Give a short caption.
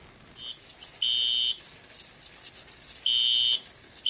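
Fire alarm horn sounding the temporal-three evacuation pattern.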